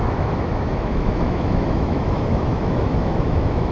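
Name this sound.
wind and surf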